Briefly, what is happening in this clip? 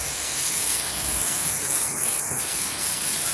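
Aerosol can of graphite oil spraying in one long continuous hiss over a hedge trimmer's blade teeth, lubricating them.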